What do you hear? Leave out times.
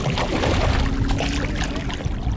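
A hooked skipjack thrashing and splashing at the water's surface as it is scooped into a landing net beside a kayak.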